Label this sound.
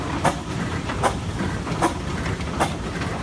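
tractor engine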